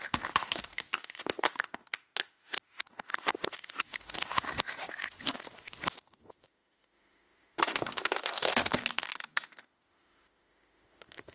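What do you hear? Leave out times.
A car tyre rolling over plastic toys and crushing them.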